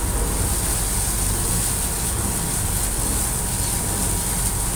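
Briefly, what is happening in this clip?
Corned beef frying in a nonstick pan, a steady sizzle as it is stirred with a spatula, its last moisture cooking off as the meat dries and toasts.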